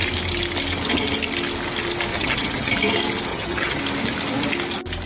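Battered pineapple slices deep-frying in hot oil in a wok: a steady, even sizzle of bubbling oil.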